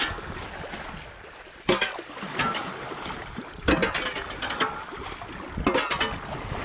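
Water swirling down a whirlpool in a hole cut through ice, rushing steadily with sharp gurgling splashes every second or so.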